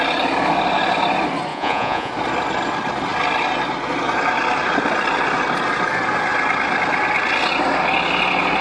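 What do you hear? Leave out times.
Chetra crawler bulldozer's diesel engine running hard as the machine crawls over broken ice and rock.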